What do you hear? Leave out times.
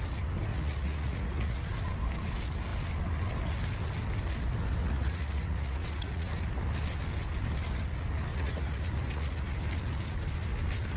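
Steady low rumble with an even hiss over it, unbroken and unchanging throughout: constant background noise.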